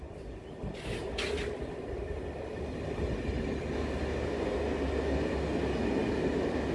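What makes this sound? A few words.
train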